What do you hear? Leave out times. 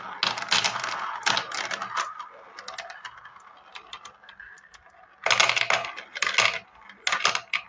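Balls rolling and clattering around a plastic spiral funnel marble run and dropping through the centre hole onto the tier below.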